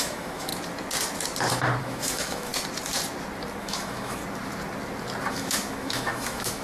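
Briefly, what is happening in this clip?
Paper pattern pieces and a clear plastic ruler handled on a tabletop.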